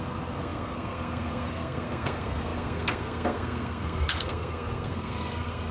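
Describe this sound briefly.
Hyundai 215L crawler excavator running steadily as it digs in rocky ground.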